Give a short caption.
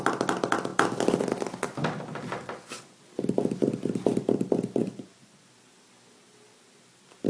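Rapid finger taps and scratching at the bottom edge of a wooden door, close to the microphone, coming in three bursts of quick taps with pauses between them.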